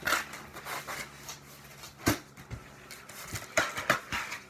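Cardboard box being handled and packed: flaps folded and contents pushed in, with scattered knocks and rustling. One sharp knock comes a little over two seconds in, and a cluster of knocks follows near the end.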